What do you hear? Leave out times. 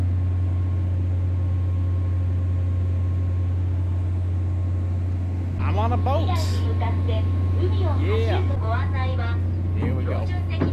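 Steady low hum of the excursion boat's onboard machinery.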